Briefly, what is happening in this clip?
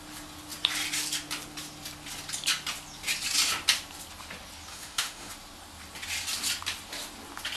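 Steel putty blade spreading wall putty across a plaster ceiling for the first coat: faint scraping strokes that come in irregular runs.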